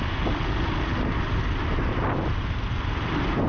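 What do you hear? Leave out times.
Honda Super Cub C125's air-cooled single-cylinder four-stroke engine and exhaust running steadily while riding, with heavy wind buffeting on the microphone.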